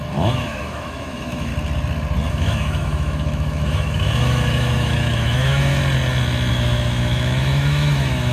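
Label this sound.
chainsaw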